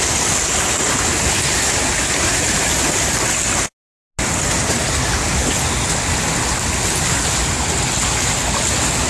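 Steady rush of turbulent white water pouring out below a dam into the tailwater. The sound cuts out completely for about half a second around three and a half seconds in.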